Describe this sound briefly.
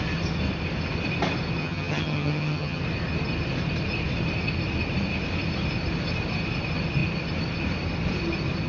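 Passenger train coach rolling slowly, heard from its window: a steady rumble of wheels on track with a continuous high-pitched wheel squeal, and irregular clicks and knocks as the wheels cross rail joints and points.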